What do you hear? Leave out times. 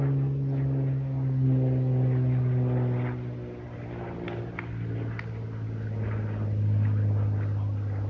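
Small propeller airplane flying overhead.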